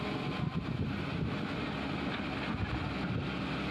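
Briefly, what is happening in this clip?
Hyundai crawler excavator's diesel engine running steadily as the machine turns on its tracks.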